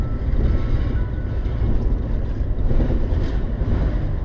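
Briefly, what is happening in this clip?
In-cab engine and road noise of a DAF XF95 truck's straight-six diesel driving through town, a steady low rumble.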